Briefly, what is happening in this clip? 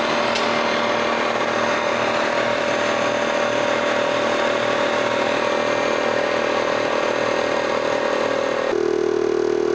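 Vertical milling machine running a 60-degree dovetail cutter through a cast iron gib: a steady machine hum with several held tones under the noise of the cut.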